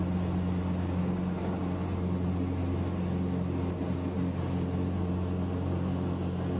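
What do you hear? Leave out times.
Light single-engine aircraft's engine and propeller running, heard from inside the cabin as a steady, loud drone with a low pitched hum.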